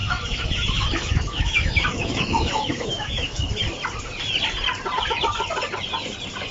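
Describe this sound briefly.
A large flock of tiger chickens clucking and calling over one another in a busy, continuous chatter.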